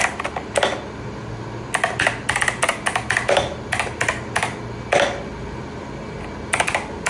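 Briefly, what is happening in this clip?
Typing on an 8BitDo Retro Mechanical Keyboard with clicky Kailh Box White switches: sharp key clicks in quick strings.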